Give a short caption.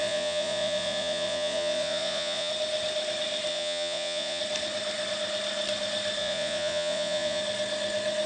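Small Lego electric motor running steadily, turning the egg turntable through its gears: a constant whine with a steady hum underneath.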